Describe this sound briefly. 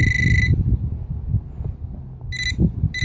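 Handheld metal-detecting pinpointer beeping at a buried target inside a clod of earth.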